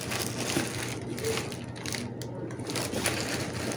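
Rustling and rubbing on a phone's microphone as the phone is handled close to her hair and clothes, with a few faint clicks.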